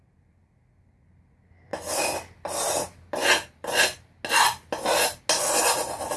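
A kitchen spoon scraping fine aluminium powder around the inside of a bowl in a run of about seven short strokes, starting about one and a half seconds in.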